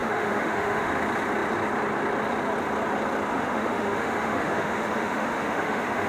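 Idling bus engines and falling rain: a steady, even noise that dips slightly near the end.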